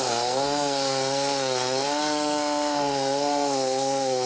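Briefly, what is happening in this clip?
Stihl MS 660 two-stroke chainsaw cutting wood at full throttle.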